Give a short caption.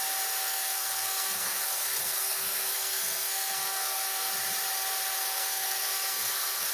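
Bosch 1617 router, used as a CNC spindle at about 25,000 RPM, running with a steady high whine while its quarter-inch two-flute carbide upcut bit mills RenShape tooling board.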